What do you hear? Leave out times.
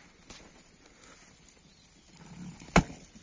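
Rams butting heads in a sheep flock.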